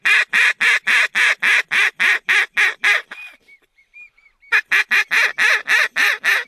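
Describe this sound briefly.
Duck call blown by a hunter: a few short bursts of quacking.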